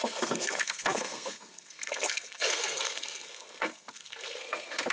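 Water splashing and sloshing against a narrow wooden boat as a long bamboo pole is worked down into the lake over the side, with several sharp knocks on the hull, the loudest about a second in and a pair near the end.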